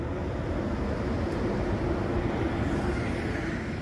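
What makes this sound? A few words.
freight train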